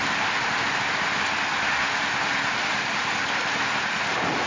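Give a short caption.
Heavy rain mixed with hail pelting down on a street, a steady dense hiss.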